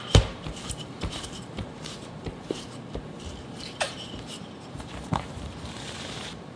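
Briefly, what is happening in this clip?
A wooden rolling pin and hands working bread dough on a stainless steel bench.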